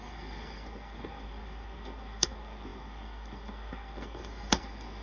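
Hook pick working the pins inside a Silver Bullet lock under tension: faint scraping and small ticks, with two sharper clicks about two seconds apart.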